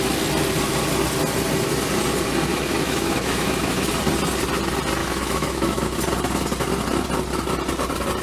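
Satake Evolution optical colour sorter running a resort of corn rejects: the feeder and a stream of corn kernels, cob and debris rattling down the chutes while the high-volume air ejectors fire rapidly, a loud, dense rattling hiss over a steady low hum. It starts abruptly as the run begins.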